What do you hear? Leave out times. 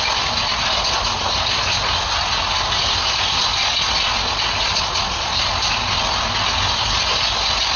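Fine paintbrush bristles dabbing and scratching on rough 300 g watercolour paper while painting small pine shapes: a faint, continuous dry rasp with many small ticks.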